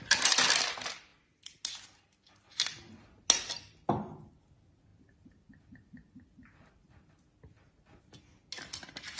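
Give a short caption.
Glass bottle being lifted out of ice cubes packed in a plastic prosthetic leg socket: two spells of rustling and scraping.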